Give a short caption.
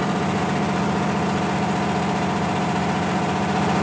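Cummins 6B inline-six diesel engine of a 100 kW generator set running steadily at constant speed, a loud even hum with no change in pitch.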